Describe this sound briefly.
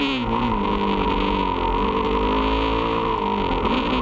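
Motocross dirt bike engine running under load.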